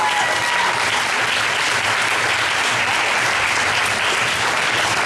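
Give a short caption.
Audience applauding steadily: dense, continuous clapping.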